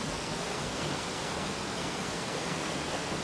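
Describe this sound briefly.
Flume Brook cascading over rocks in small falls: a steady, even rush of water.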